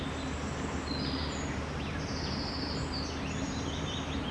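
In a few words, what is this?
birds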